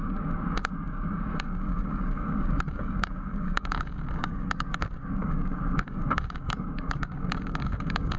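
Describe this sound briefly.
Steady wind rush and road noise from a road bicycle ridden at speed, dotted with frequent crackling clicks.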